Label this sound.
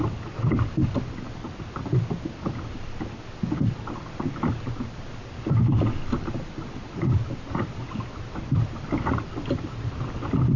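waves on kayak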